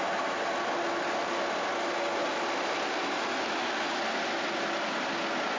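Czech Railways class 151 electric locomotive and its passenger coaches rolling past close by: a loud, steady rushing rumble with a faint steady hum running through it.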